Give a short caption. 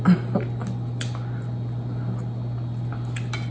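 A metal fork clicking and scraping against a plate a few times.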